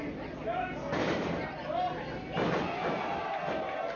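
Wrestling ring floor taking two heavy body impacts about a second and a half apart, the second the loudest, each ringing on briefly, over shouting crowd voices.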